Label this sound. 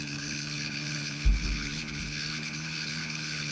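dirt bike engine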